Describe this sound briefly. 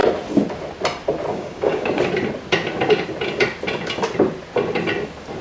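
Metal bar clamps being adjusted and tightened on an edge-glued maple panel: irregular clicks, knocks and clanks as the jaws slide on the bars and the handles are turned, bringing the glue joint closed.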